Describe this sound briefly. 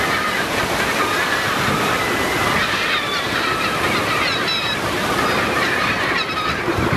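A dense chorus of many seabirds calling at once, short cries overlapping without a break, over a faint wash of surf.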